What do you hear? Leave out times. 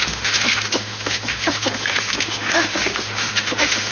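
A litter of young yellow Labrador puppies nursing: a continual run of wet suckling and smacking clicks mixed with small squeaks and grunts.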